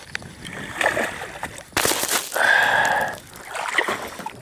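A hooked bass thrashing and splashing at the surface beside the boat as it is brought in, with a sudden loud burst of splashing about two seconds in.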